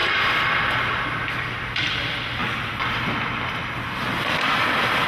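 Ice skate blades cutting into rink ice in three hard strides, each a sharp scraping hiss that fades away.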